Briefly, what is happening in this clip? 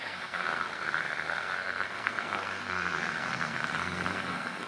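Bachmann HO scale model diesel freight train running on its track: a steady whir from the locomotive motor and rolling wheels, with irregular clicks as the wheels cross rail joints.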